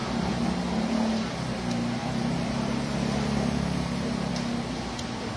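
An engine running steadily, a low hum whose pitch wavers slightly.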